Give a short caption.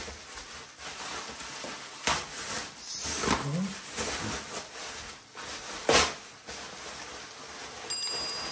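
Packaging being handled and opened by hand to unpack a metal poster: irregular rustling, crinkling and scraping with scattered sharp knocks.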